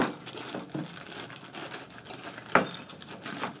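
Small hard parts and tools being handled on a chainsaw. A sharp knock comes right at the start, then light metallic jangling and clicking, with one sharper click about three-quarters through.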